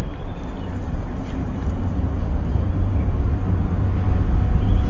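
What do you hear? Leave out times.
MN82 scale RC pickup truck's small electric motor and drivetrain running at low speed as it crawls over dry pine needles and twigs, heard as a steady low rumble.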